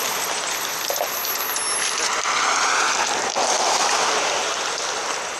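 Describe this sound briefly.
Norfolk & Western Class J 611 steam locomotive working upgrade at a distance, its exhaust heard as a steady rushing noise with no separate chuffs.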